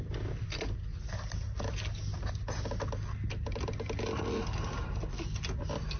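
Small, irregular clicks and light scraping from hands handling the wires of a car's wiring harness during a splice repair, with a quick run of clicks about three seconds in.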